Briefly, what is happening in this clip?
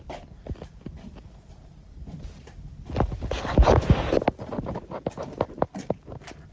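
Footsteps and scattered knocks and rustles from a hand-held phone being carried.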